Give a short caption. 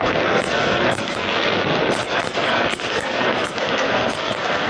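Many fireworks going off at once: a dense, unbroken crackle of bangs and rocket bursts overlapping one another.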